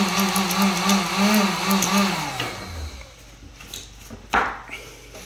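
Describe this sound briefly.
A 1500-watt heat gun's fan motor runs with its speed wavering up and down as power reaches it through an arcing wire connection.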